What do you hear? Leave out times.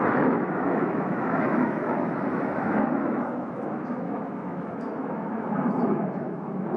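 Loud jet engine noise from a Sukhoi jet flying overhead: a continuous dense rumble that swells and eases as it passes.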